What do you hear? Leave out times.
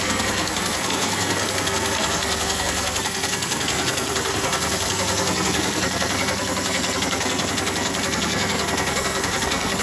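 Dürkopp Adler heavy-duty industrial sewing head running continuously on an automatic belt-sewing machine, stitching a work belt: a fast, even needle rhythm over a steady hum.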